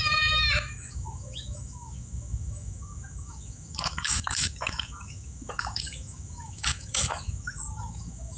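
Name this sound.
animal call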